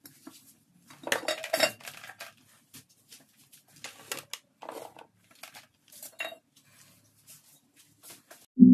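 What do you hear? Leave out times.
Cloth wiping back and forth across a tiled kitchen countertop in a steady scrubbing rhythm, broken by sharp clacks of plastic kitchen items being picked up and set down on the tiles.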